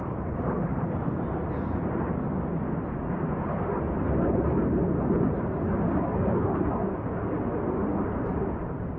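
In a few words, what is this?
jet aircraft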